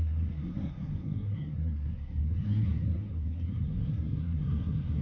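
Engine of a classic full-size car running with a low, steady rumble as it pulls into a driveway at low speed.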